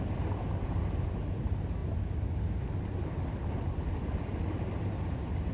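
Small sea waves washing and lapping against shoreline rocks, over a steady low rumble.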